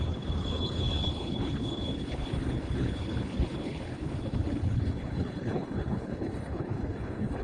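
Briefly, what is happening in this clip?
Motorcycle engine running on the move, its pitch rising and falling several times with the throttle, with road and wind noise.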